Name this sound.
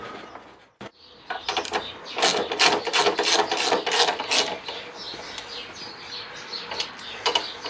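ratchet wrench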